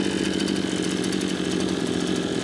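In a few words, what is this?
brush cutter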